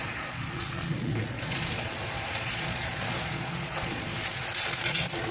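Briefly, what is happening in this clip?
Potato mathri shallow-frying in hot oil in a small non-stick kadhai: a crackling sizzle that swells and fades as the pieces are turned.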